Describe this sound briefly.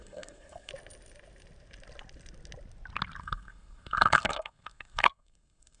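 Underwater audio from a snorkeller's action camera: a steady muffled hum with gurgling water.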